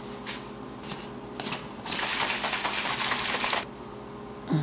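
A few light plastic clicks, then a plastic shaker bottle shaken hard for nearly two seconds, mixing a pre-workout drink.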